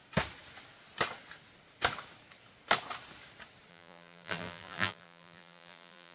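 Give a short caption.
Six sharp blows of a hand tool on bamboo.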